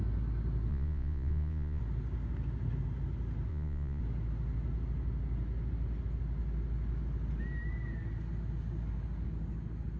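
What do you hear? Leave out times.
Small diesel locomotive's engine running steadily at low speed as the train moves along, its drone slowly fading as it pulls away.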